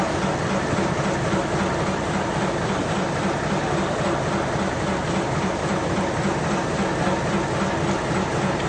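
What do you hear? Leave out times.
A fishing boat's engine running steadily: a constant low drone with an even hiss over it.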